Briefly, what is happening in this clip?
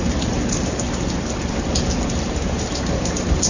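Steady rain falling.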